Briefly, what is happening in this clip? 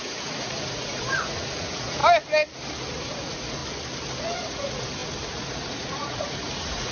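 Running and splashing water of water-park slides and fountains, a steady rush that changes abruptly at several cuts, with voices and short shouts in the background.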